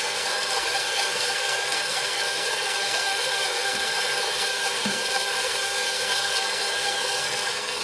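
Small motorised egg-decorating spinner running steadily, turning an egg while a marker tip rubs against the shell. A hum with several steady tones, some of which drop away near the end.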